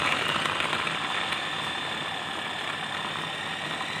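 Small capsule blender's electric motor running at full speed, held on by pressing down its top, its blades chopping tomato pieces in a little water into a purée. Steady high whine over the noise of the blades, and the blender is working properly.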